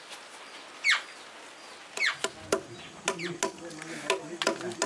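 A wooden stick pounding cut bark and stems in a wooden trough: sharp knocks about every half second, starting about halfway through. Before that, a few quick falling bird calls.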